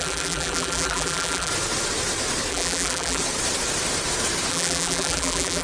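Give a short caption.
Rotary filling machine on a dairy bottling line running, filling plastic jugs as they travel around its carousel.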